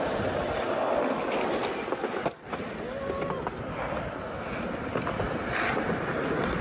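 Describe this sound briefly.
Skateboard wheels rolling over smooth concrete.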